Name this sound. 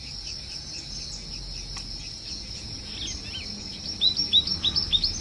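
birds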